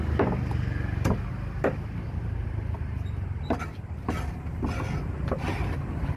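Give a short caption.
A large curved fish-cutting blade chopping fish on a thick wooden chopping block.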